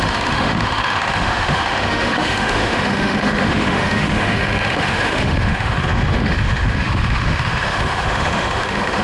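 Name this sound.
outboard motor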